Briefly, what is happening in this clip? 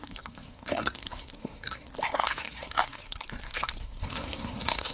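Hands working a whole raw chicken in a bowl of soy-sauce marinade: irregular wet sloshing, squelching and dribbling of the liquid as the bird is rubbed and turned.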